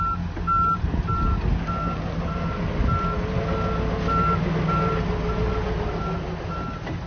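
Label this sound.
reversing alarm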